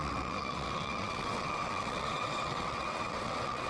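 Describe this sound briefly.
Tokaido Shinkansen bullet train running past at moderate speed (about 110–160 km/h).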